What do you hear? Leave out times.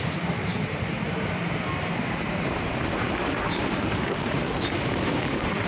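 Steady rushing background noise.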